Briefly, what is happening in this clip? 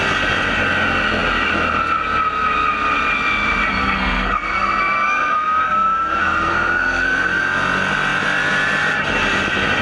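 Race car engine heard from inside the cockpit while racing on an oval track.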